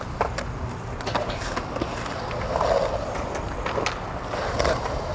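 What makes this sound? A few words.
skateboard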